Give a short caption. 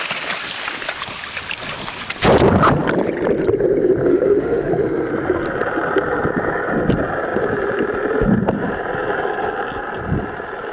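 Rushing surface water.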